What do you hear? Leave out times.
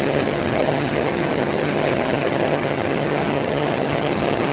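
Small waterfall in a mountain trout stream, water rushing and splashing steadily over the rocks.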